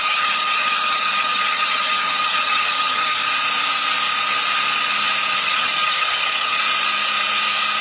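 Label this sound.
milling machine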